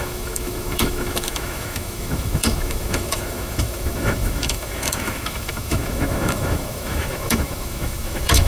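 A few scattered sharp clicks and taps of a screwdriver prying at the shift cable's plastic bushing on the metal shift lever stud, over a faint low rumble. The bushing is still sound and grips the stud tightly, so it does not come off.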